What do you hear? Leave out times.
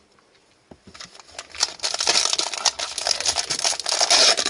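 Foil Upper Deck hockey card pack being torn open and crinkled by gloved hands.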